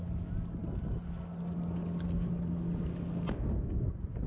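A single loud bang from a distant aerial firework shell bursting, about three and a half seconds in, with a short rolling echo after it. Before the bang there is a steady low hum over a low rumble.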